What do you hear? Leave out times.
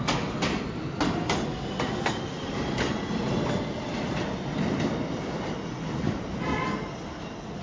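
R160B subway train pulling out of an elevated station, its wheels clicking over rail joints under a rising whine.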